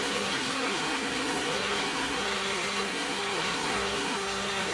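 Pneumatic air hammer with a roll pin punch bit running continuously against the bus's steel wall, a loud, steady buzzing hammer, driving rivets out from the inside.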